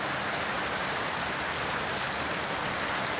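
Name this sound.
rain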